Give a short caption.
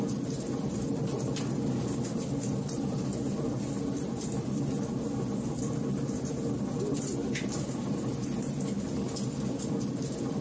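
Wood fire burning: a steady low rush from the flames.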